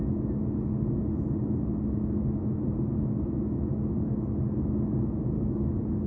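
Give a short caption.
Steady cabin noise of a Boeing 737 MAX 8 on approach: the drone of its CFM LEAP-1B engines and the rush of airflow, with a steady low hum.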